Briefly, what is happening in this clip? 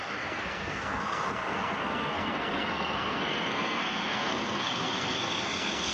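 Airbus A380 jet engines on landing approach.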